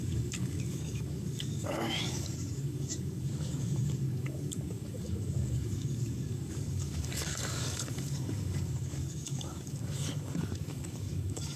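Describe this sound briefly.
Close-miked eating by hand: wet chewing, lip smacks and short clicks of fingers working rice and curry, over a steady low rumble.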